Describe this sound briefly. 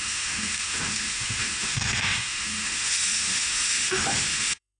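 Sliced bitter gourd frying in hot oil in a nonstick pan, a steady sizzle.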